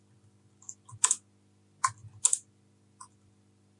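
Typing on a computer keyboard: about half a dozen irregular keystrokes, a few quick clicks at a time, over a low steady hum.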